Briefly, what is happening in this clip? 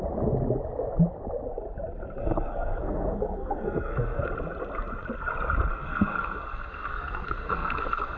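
Muffled underwater sound from a camera in a waterproof housing: water gurgling and irregular low bumps against the housing.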